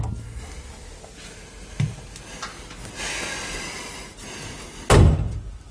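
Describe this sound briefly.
A round metal doorknob rattled and turned with a cluster of knocks.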